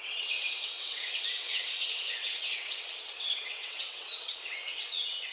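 Many small birds chirping and twittering at once, a dense run of short high chirps and trills.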